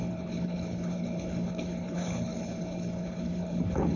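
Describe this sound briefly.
Scattered light clicks, taps and knocks in irregular clusters as a cat bats a toothpick about among wooden chairs and on a tiled floor, over a steady electrical hum.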